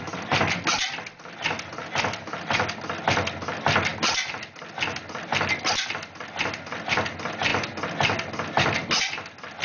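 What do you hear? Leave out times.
A Triumph 4½ hp hot-bulb stationary oil engine running steadily, giving a fast, even mechanical clatter.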